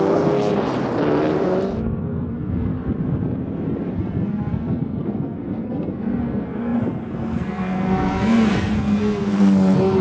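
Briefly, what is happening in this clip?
Peugeot 306 rally car being driven hard around a tarmac circuit. Its engine revs climb and drop again and again as it accelerates out of corners and brakes into the next.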